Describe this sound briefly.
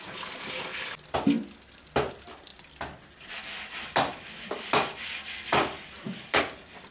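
Scouring pad scrubbing the inside of a metal three-legged potjie pot in a steady scratchy rub.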